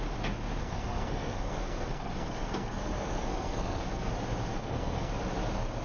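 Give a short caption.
Race truck's turbo-diesel engine heard from inside the cab, running hard at racing speed. The engine's pitch steps up and down with the driving, and a high whine glides up and falls away several times over it.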